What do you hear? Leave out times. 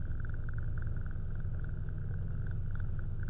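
Fishing boat's engine running steadily: a loud, even low rumble with a fast-pulsing higher note above it.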